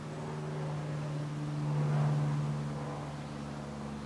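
A steady low hum under a faint even hiss, swelling slightly about two seconds in: quiet background tone in a pause between spoken words.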